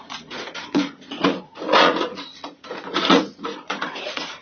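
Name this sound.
power drill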